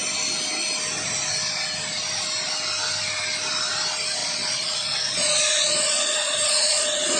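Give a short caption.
Handheld electric paint sprayer running while spraying paint: a steady motor whine under a hiss of spray.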